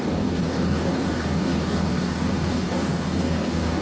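Kubota MX4700 tractor's diesel engine running steadily under load while its six-foot Woods rotary cutter (bush hog) mows tall grass and brush, heard close from the driver's seat.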